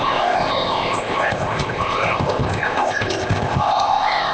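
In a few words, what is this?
basketball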